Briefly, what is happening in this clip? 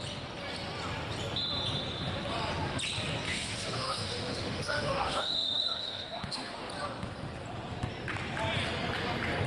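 Basketball game sounds in a large gym: a ball being dribbled and several short, high sneaker squeaks on the hardwood court, with voices in the background.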